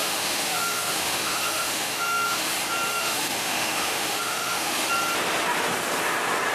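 Vehicle backup alarm beeping at a steady pitch, about three beeps every two seconds, stopping about five seconds in. A steady rushing noise runs underneath and grows louder once the beeping stops.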